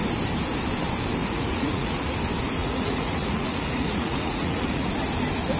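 Waterfall pouring over boulders and churning into foaming white water below: a steady, even rush of water.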